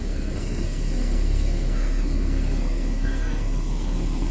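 LiAZ 5292 low-floor city bus running steadily as it pulls forward to the stop for boarding, heard as an even low rumble.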